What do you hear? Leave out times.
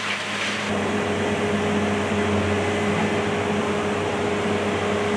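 A demolition excavator's diesel engine running steadily with a continuous hum.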